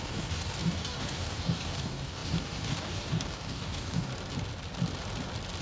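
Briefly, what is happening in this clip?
Heavy rain pattering on a car's windshield and roof, heard from inside the moving car over a steady low rumble of the car on the wet road.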